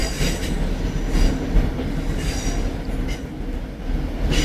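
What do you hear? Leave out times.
Class 156 diesel multiple unit heard from inside the carriage on a curve: a steady low rumble of the running train.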